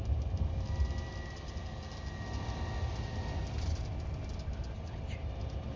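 Road and engine noise heard from inside a moving car: a steady low rumble.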